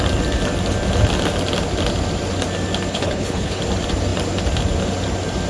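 Wind rumbling on the microphone outdoors, an uneven low rumble, with faint high ticks and chirps over it.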